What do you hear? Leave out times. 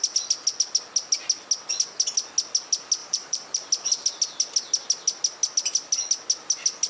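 Sparkling violetear hummingbird singing.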